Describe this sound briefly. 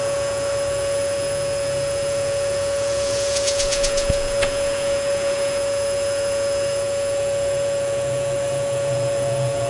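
Cylinder vacuum cleaner switched on.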